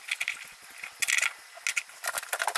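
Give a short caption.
Stanley knife whittling a small block of wood by hand: a fast, uneven run of short scraping cuts and sharp clicks as shavings come off.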